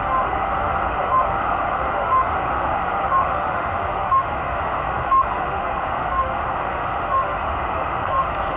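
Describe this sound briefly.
RWM Moscow time-signal station received over shortwave on a Sangean ATS-909X2 portable receiver, tuned in upper sideband.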